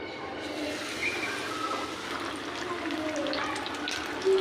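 Oil sizzling in an iron karai as batter-coated potato chops are deep-fried. The sizzle starts about half a second in and builds, with sharp crackles from about three seconds in as another battered chop goes into the oil.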